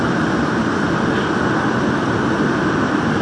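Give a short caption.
Daejeon Metro Line 1 subway train running at speed through a tunnel: a steady noise of wheels on rail and rushing air.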